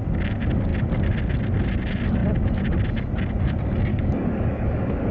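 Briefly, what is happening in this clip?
Vehicle driving over a rough dirt road, heard from inside the cab: steady engine and tyre noise.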